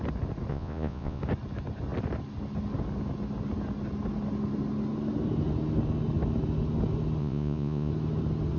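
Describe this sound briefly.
Outboard motor running at speed while the boat tows a tube, mixed with wind buffeting the microphone and the rush of the wake.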